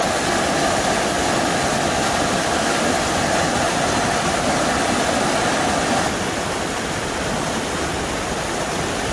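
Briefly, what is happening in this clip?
Creek running high and fast over rock ledges, a steady rush of white water.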